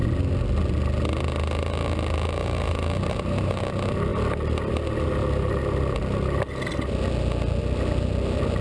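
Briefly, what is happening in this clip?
ATV engines running steadily as the machines ride along a rough forest trail.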